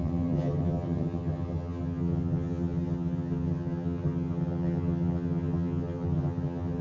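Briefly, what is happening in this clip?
Road and engine noise heard from inside a moving car: a steady low rumble.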